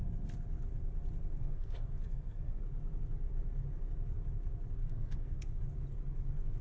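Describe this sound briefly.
Small boat's engine running steadily: a low rumble with a constant hum over it, and a few faint clicks scattered through.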